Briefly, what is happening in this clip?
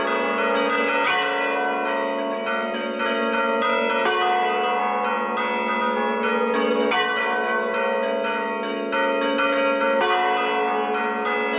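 Bronze church bells of a five-bell tower rung together close up inside the bell chamber: a fast, continuous peal of overlapping clapper strikes, with one bell swinging up and back.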